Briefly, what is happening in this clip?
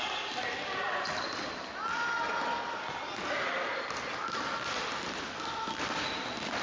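Futsal being played in a large sports hall: the ball is kicked and bounces on the wooden floor in repeated sharp knocks, and players call out to each other.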